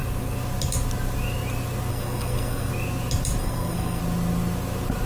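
Computer mouse clicking, three short clicks each made of a quick pair, a couple of seconds apart, over a faint steady low hum.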